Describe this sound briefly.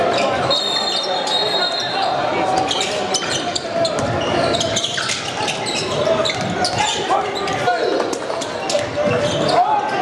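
Basketball game on a hardwood gym floor: the ball bouncing and dribbling, sneakers squeaking, and indistinct voices of players and spectators, echoing in a large hall.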